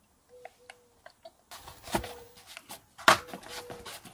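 Plastic oil containers and a drain funnel being handled and set down: scattered clatter from about two seconds in, with one sharp knock a little past three seconds.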